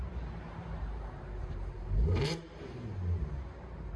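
2015 Audi S5's supercharged 3.0-litre V6 running through a dual exhaust with the resonator deleted and an X-pipe in its place, idling and blipped twice: a sharp rev about two seconds in, and another at the end.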